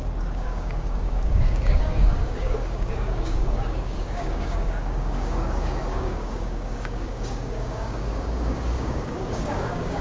Cachoeira, BA, Brasil - Caminhada Pela Antonio Carlos Magalhães 2
Trabalho realizado para a disciplina de Sonorização I - Marina Mapurunga - UFRB - 2014
Anna Paiva
Bahia, Brazil, February 2014